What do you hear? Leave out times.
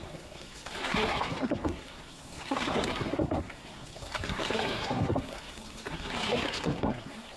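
Wooden paddles of a dugout canoe dipping and pulling through seawater.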